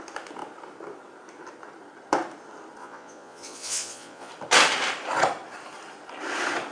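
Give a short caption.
A cardboard keyboard box being handled and opened on a desk: a series of short scrapes, rubs and knocks of cardboard.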